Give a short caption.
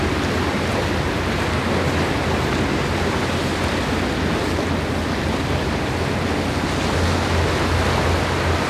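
Steady wind and water noise along the shore, with a low steady hum underneath.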